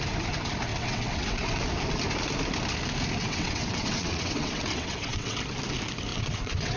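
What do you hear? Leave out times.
Domestic pigeons' wings flapping and clattering as a group of birds takes off and flutters out of a wire loft, with many quick wingbeats close together and a low rumble underneath.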